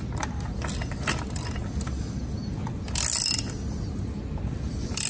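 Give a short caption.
Hand ratchet clicking on its socket as the composite oil filter canister of a 2.7 EcoBoost V6 is run down before torquing.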